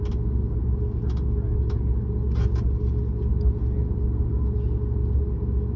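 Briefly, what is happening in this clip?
Cabin noise of a Boeing 737 MAX 8 taxiing, heard from a window seat behind the wing: a steady low rumble from the CFM LEAP-1B engines at taxi idle, with a steady hum and occasional faint clicks and rattles.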